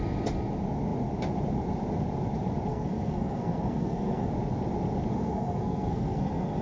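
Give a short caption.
Steady roar inside the cabin of an Airbus A340-600 in flight, heard at a window seat over the wing: its Rolls-Royce Trent 500 engines and the rushing air.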